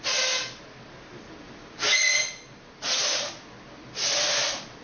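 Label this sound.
breath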